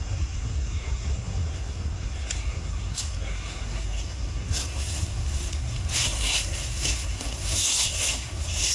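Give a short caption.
Outdoor ambience: a steady low rumble.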